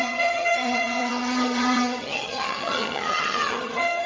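A spectator's horn blown in long steady notes: one ends just after the start and another follows from about a second in to two seconds in. Crowd voices shout and call throughout.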